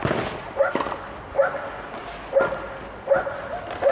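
A dog barking in short, repeated yaps, roughly one a second. There is a single sharp knock about a quarter second in.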